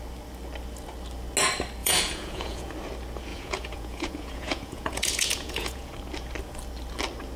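Crisp air-fried wonton-skin taco shell crunching as it is bitten and chewed: two loud crunches about one and a half seconds in, then fainter crackles and clicks.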